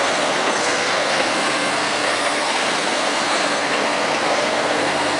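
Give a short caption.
Automated basket tumbler and conveyor line running as plastic crates move through it: a loud, steady machine din with a few faint high clicks.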